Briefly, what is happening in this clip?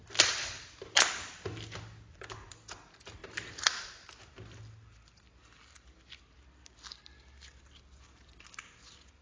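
Clear glitter slime with tiny fruit slices being squished and stretched by hand.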